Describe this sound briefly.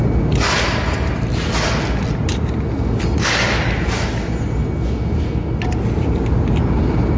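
A few short knocks and scrapes from handling in the shop.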